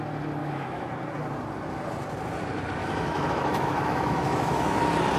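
Motocross bike engine running as the bike rides toward the listener, growing louder from about halfway through.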